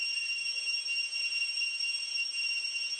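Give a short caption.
Forest insect chorus, typical of cicadas: a loud, steady, high-pitched whine made of several unchanging tones.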